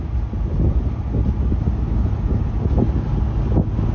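Steady low road and wind rumble of a car cruising at motorway speed, with wind buffeting the microphone.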